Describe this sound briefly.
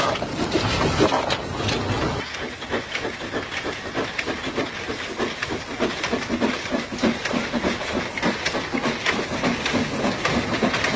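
Narrow-gauge steam train running past at close range, its wheels clattering over the rails in a continuous stream of sharp strokes.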